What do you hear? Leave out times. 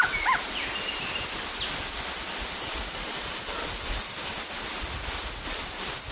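Blue-crowned trogon singing.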